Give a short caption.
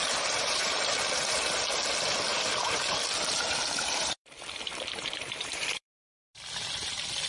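Steady rushing, splashing water.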